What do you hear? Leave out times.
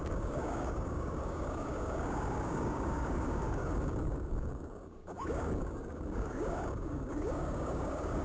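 Electric motor and gear whine of a Feiyue Eagle RC off-road truck, picked up on board, rising and falling in pitch with the throttle over a steady noisy hiss.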